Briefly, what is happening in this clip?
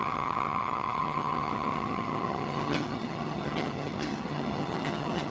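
Container freight wagons rolling steadily through a level crossing, wheels clattering over the rail joints.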